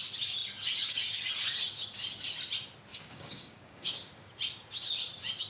Tommy Thompson Park, Toronto, ON, Canada - WLD 2018: Swallows at Tommy Thompson Park
A covered outdoor education area in Tommy Thompson Park that has been taken over by swallows as a nesting area.
18 July 2018